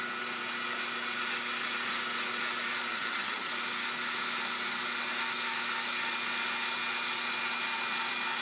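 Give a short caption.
Wood-cutting bandsaw running with a steady hum and whine while its blade cuts a long curve through a wooden board.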